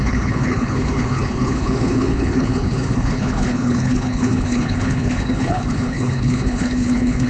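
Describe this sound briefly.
Newly rebuilt 1934 Bugatti Type 57 straight-eight engine running steadily at low revs as the car moves off slowly under light load.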